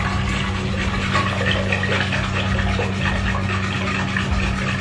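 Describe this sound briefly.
Metal wire whisk beating pudding powder and sugar into liquid in a stainless steel pot: a fast, continuous swishing and scraping of the wires through the liquid and against the pot.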